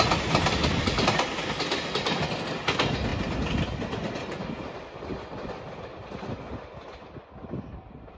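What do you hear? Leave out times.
JR Shikoku 8000-series electric limited express (white Anpanman train) passing at speed, its wheels clattering over the rail joints.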